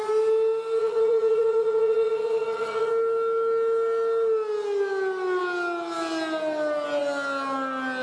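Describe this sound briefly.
ACA P-10 single-tone rotating electromechanical siren sounding the attack (wail) signal.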